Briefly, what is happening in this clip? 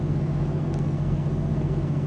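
Semi-truck diesel engine running at a steady speed, a constant low drone with an even rush of road noise over it and no change in pitch.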